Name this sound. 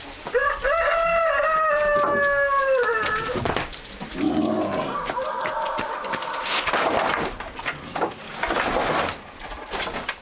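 rooster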